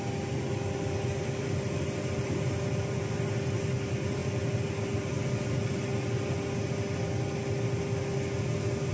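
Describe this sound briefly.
Water-drop type wood sawdust hammer mill running under load with its discharge belt conveyor: a loud, even machine noise with a steady hum.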